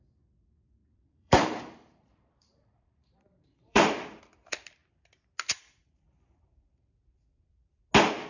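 Staccato P pistol fired three times, a couple of seconds apart, each shot a sharp crack that dies away over about half a second. Two fainter, shorter cracks fall between the second and third shots.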